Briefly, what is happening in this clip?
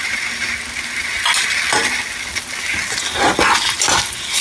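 Ghee sizzles faintly as it is poured over sugared semolina in a kadai.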